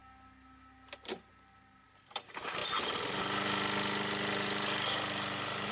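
Push mower's small gasoline engine pull-started with its newly replaced recoil starter rope: a short sound about a second in, then it catches about two seconds in and runs steadily.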